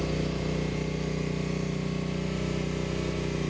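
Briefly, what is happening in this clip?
A tube-frame buggy's engine, uprated to about 67 hp, idling steadily.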